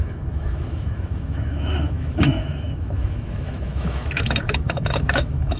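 Clicks and light metallic rattles of a hand vacuum pump and its rubber hoses being handled and worked while testing an EGR vacuum valve, with a cluster of quick clicks about four to five seconds in, over a low steady hum.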